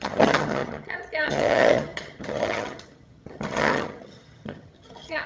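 Indistinct voices in short bursts, without clear words, mixed with noisy handling sounds.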